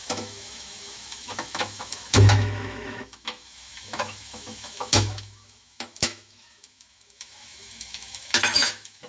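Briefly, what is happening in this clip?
Chopped garlic and cumin seeds sizzling in hot oil in a small nonstick pan, the tempering (tadka) for lassi, stirred with a spoon.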